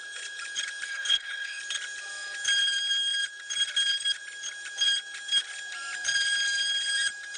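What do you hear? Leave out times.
Small CNC router's spindle running with a steady high whine while its bit engraves a pine board, the cutting noise coming and going in short rapid bursts.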